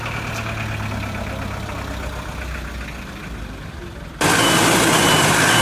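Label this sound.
reversing beeper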